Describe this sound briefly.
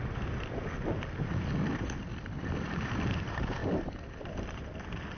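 Wind buffeting a camera microphone carried by a skier going downhill at speed, with the hiss and scrape of skis on packed snow. It comes up suddenly as the run starts and stays loud and rough, surging and easing.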